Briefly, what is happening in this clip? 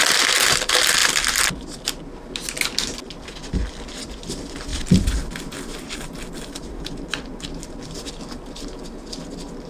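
Baking parchment and plastic wrap crinkling and rustling as a block of cookie dough is wrapped by hand.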